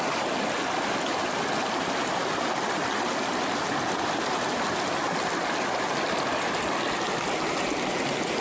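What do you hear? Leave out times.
Shallow stream running over rocks, a steady rush of water.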